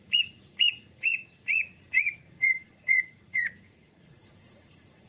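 Green leafbird (cucak ijo) singing its learned plaintive cuckoo (kedasih) imitation: a series of eight loud whistled notes, about two a second. The first five notes are arched and higher, the last three lower, and the final note slides down.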